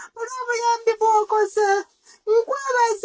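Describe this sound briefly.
A woman speaking in a high, strained, tearful voice, her words drawn out in long held tones like a lament, with two short pauses.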